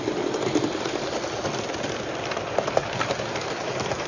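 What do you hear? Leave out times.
HO scale model train running on its track: a steady rolling rattle with scattered clicks from the wheels on the rails.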